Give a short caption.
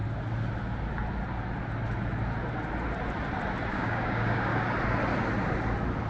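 City street traffic with a low steady engine hum. A vehicle passes close.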